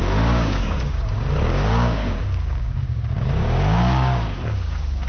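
Side-by-side UTV engine revved in repeated throttle bursts while rock crawling, its pitch rising and falling about three times.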